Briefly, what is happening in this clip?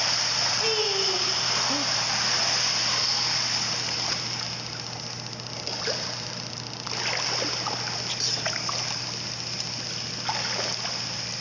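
Pool water sloshing and splashing around a Doberman puppy wading in the shallow end.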